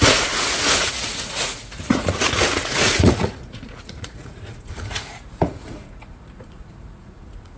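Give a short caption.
Cardboard shipping box being opened and unpacked by hand: taped flaps pulled open with scraping, tearing and sharp knocks, and plastic air-pillow packing rustling and crinkling.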